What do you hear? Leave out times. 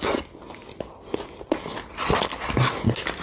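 Crunching and chewing of bites into a KFC fried chicken burger, in irregular short crackly strokes, with the paper wrapper crinkling as the burger is handled.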